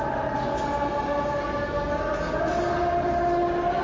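A man's voice chanting a prayer in long, held notes that shift slowly in pitch.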